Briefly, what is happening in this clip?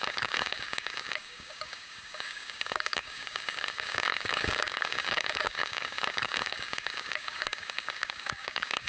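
Waterfall spray splashing right onto the camera: a dense crackle of drops hitting it over the rush of falling water.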